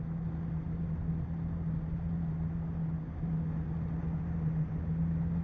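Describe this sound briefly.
Small boat's motor running at a steady speed while cruising, a constant hum over an even wash of noise.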